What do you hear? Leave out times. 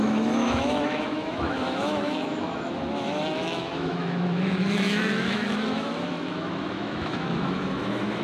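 GT3 race cars accelerating past one after another, their engines climbing in pitch and dropping back with each upshift, over and over.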